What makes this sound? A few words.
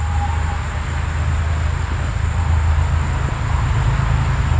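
rumble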